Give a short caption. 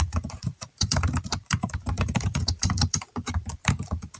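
Typing on a computer keyboard.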